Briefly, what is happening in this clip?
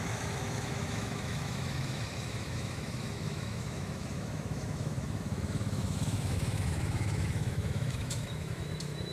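A motor vehicle's engine, likely a motorcycle, running with a steady low rumble.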